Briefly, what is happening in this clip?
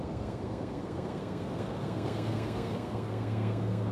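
Background soundtrack fading in from silence: a steady rushing wash like surf or wind.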